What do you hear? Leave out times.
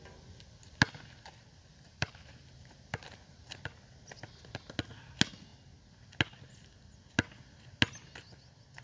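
Basketball bouncing on an asphalt court during dribbling drills.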